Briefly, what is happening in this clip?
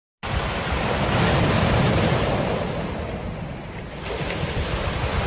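Sea surf washing ashore, with wind on the microphone.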